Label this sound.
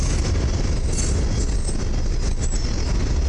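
freight train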